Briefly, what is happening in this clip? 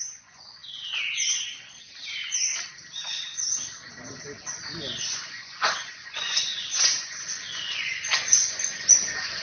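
Small birds chirping throughout, with short high calls in quick clusters and some falling calls.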